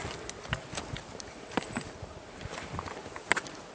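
Footsteps on a rocky dirt trail: irregular crunches and clicks of boots on stones and grit.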